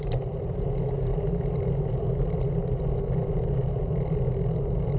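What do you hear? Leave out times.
Road traffic on a busy multi-lane road heard from a moving bicycle.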